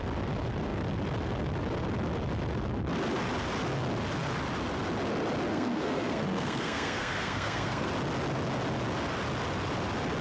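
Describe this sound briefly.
Loud, steady wind rushing over the camera microphone during a tandem skydive.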